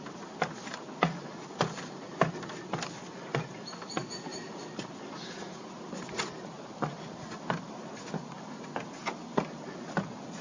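Footsteps climbing the wooden stairs of a birdwatching tower, an even knock on the treads about three times every two seconds. A brief faint high chirp sounds about four seconds in.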